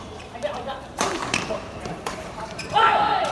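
Badminton rackets striking a shuttlecock during a doubles rally: two sharp smacks about a second in, then lighter hits. Shoes squeak on the court floor, and a loud drawn-out high-pitched sound comes about two and a half seconds in.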